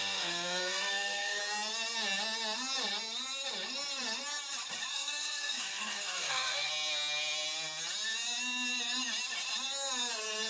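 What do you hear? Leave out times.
Milwaukee M12 Fuel 3-inch cut-off tool with a metal-cutting disc grinding through a metal shear pin: the brushless motor runs under load with a hissing grind, its pitch wavering and dipping as the disc bites.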